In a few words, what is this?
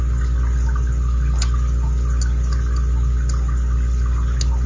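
lock pick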